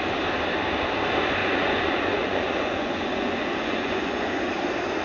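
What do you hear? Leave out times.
Jet airliner's engines running as the aircraft rolls along the runway.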